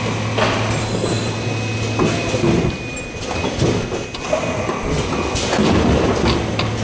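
Automated cup-mask (disposable respirator) machine running. Pneumatic cylinders clack and vent air in short hissing bursts about every two seconds, over a steady low motor hum.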